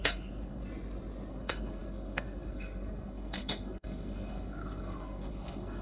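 Five sharp clinks of tableware, the first the loudest, over a steady low hum.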